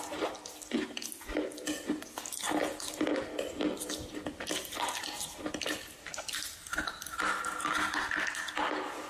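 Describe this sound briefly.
Close-miked chewing of something hard and brittle with the mouth closed.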